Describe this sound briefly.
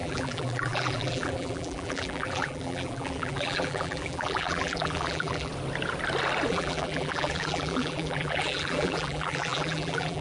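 Water splashing, dripping and lapping against a kayak's hull in small irregular bursts, over a steady low hum.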